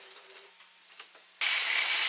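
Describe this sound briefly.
Table saw ripping a thin strip of wood along the fence.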